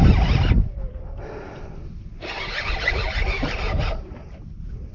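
Rubbing, rasping handling noise from hands working a fishing rod and reel close to the microphone. It comes in two bursts, the first with a low rumble that stops about a second in, the second about halfway through.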